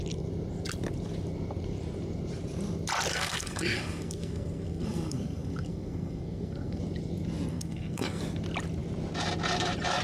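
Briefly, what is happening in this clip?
Water sloshing and gurgling against a small river fishing boat, with scattered knocks and scrapes from handling gear.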